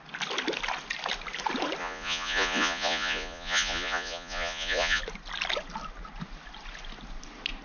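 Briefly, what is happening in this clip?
A hooked trout thrashing and splashing at the stream's surface.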